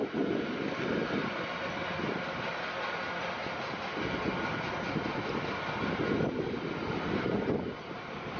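Freight wagons, flatcars loaded with steel coils, rolling past close by: a steady rumble of steel wheels on rail, with frequent short clicks and knocks as the wheels pass over the track.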